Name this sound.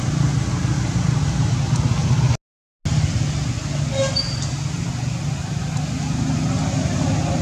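background rumble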